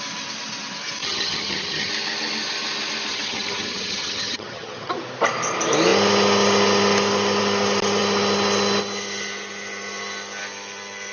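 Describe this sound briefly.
Power tools working pine, in short cut-together shots. First an angle grinder with a sanding disc on the wood.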